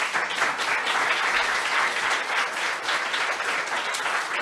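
Audience applauding: many hands clapping together at a steady level.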